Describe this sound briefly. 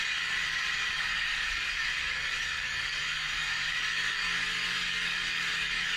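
Snowmobile running steadily at cruising speed, engine drone mixed with track noise, its pitch easing and picking up slightly a couple of times.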